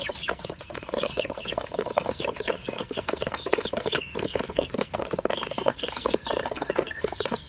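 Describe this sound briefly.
Young chickens peeping with many short, high, falling chirps while they peck grain from a plate, with quick tapping of beaks throughout.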